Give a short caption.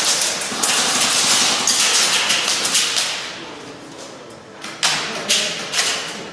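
Airsoft guns firing rapid full-auto bursts, four of them.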